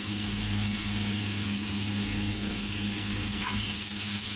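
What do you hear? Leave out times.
Garlic, ginger and sliced soaked dried mushrooms sizzling steadily in hot oil in a nonstick frying pan.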